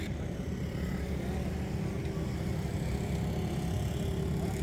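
Road traffic, with a motor vehicle's engine running steadily close by and growing slightly louder.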